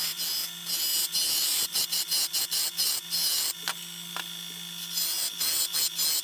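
A turning tool cutting a spinning colored-pencil-and-resin bowl blank on a Nova Comet II lathe: a hissing scrape that comes and goes in quick, uneven strokes over the lathe motor's hum.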